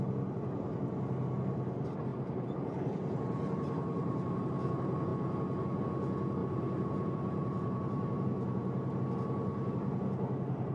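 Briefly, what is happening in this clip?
Semi-truck diesel engine and road noise heard from inside the cab while cruising steadily at highway speed: a constant low drone, with a faint high whine that comes and goes.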